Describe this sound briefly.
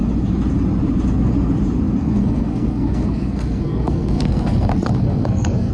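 Eurotunnel Shuttle train running through the Channel Tunnel, heard from inside a car-carrying wagon: a steady low rumble of the wheels and wagon, climbing the gradient toward the UK end.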